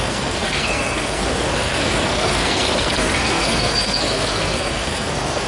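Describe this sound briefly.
Nature ambience: a steady high chirring of insects with bird calls, short chirps and a quick descending trill.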